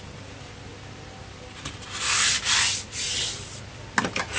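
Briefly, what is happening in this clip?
Pencil compass drawing circles on paper.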